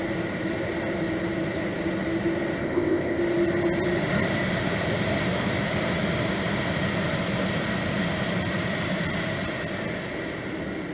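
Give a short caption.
Swiwin 170B model jet turbine heard from on board the aircraft.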